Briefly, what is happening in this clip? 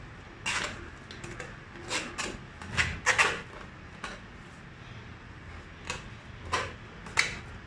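Potato masher pressed and scraped against a stainless steel mesh strainer, forcing boiled potatoes through the mesh.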